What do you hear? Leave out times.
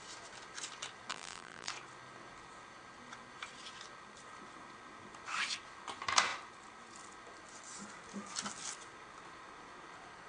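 Paper, cardboard and plastic packaging handled as phone accessories are taken out of their box: a handful of short, sharp rustles and taps with quieter stretches between them.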